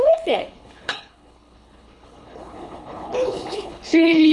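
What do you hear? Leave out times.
Dishes clinking and clanging together as they are handled at an open dishwasher.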